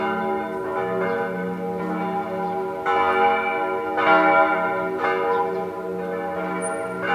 Reuterstrasse: Balcony Recordings of Public Actions - Attempt at Ode to Joy in the neighborhood
Sunday, March 22,2020, 6 pm - there was a call to perform "Ode to Joy" together, from the balconies and window, in Corona times. I was curious to hear whether it would happen.
It didn't. Not here at least. The church bells were there, as usual on a Sunday evening. The first bell got nicely mixed with two kids on their way home playing with a basket ball.
One short attempt on an accordion.
In times of closed EU borders, refugees kept outside, in camps, it would be better, as someone suggested, to perform The International, or whatever, but not the European hymn. imho
Recorded on a Sony PCM D100 from my balcony again.